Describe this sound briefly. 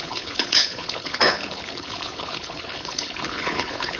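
Metal ladle stirring a thick chicken curry gravy bubbling in a large metal pot as it is cooked down.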